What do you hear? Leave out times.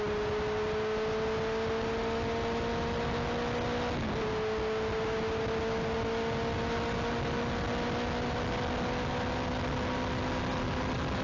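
Benelli TNT600's inline-four engine pulling steadily at highway speed, its pitch slowly climbing.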